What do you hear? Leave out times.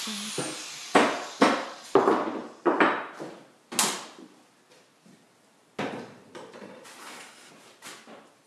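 Construction work in a house.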